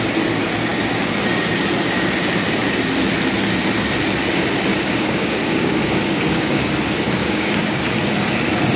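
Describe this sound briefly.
Märklin H0 model trains running on the layout: a steady mechanical running noise of small locomotive motors and wheels on the track, with a faint low hum.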